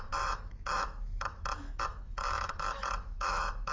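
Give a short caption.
Cup-and-string noisemaker.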